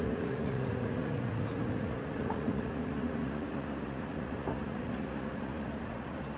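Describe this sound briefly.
Interior running noise of a Shinkansen bullet train heard from inside a passenger car.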